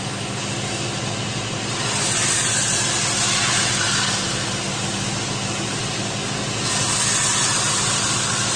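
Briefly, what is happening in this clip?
A Craftsman combination belt and disc sander runs with a steady motor hum. Several times a wooden honeycomb shelf frame is pressed onto the moving belt, adding a louder rasping hiss with each pass as the corners are rounded and the nail heads are sanded flush.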